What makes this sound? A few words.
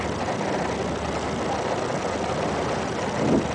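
wind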